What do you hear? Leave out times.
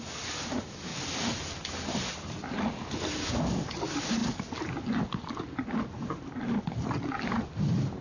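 A horse chewing hay in a stable.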